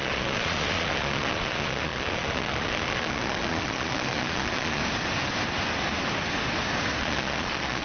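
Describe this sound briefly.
Yantic Falls in major flood stage: floodwater pouring over the falls and the dam crest, a steady, loud rush of water.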